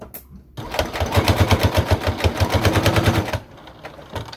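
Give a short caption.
Electric domestic sewing machine stitching a seam in stop-start runs.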